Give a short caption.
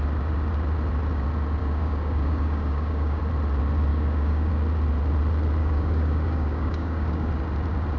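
Cummins inline-six turbo diesel in a Dodge Ram pickup, heard from inside the cab while cruising steadily at about 1,500 rpm and 50 mph with road noise. The engine is still warming up.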